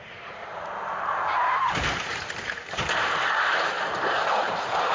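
A rally car coming closer and getting louder, then two heavy impacts about a second apart, followed by loud rough noise, as in a car crashing off the stage.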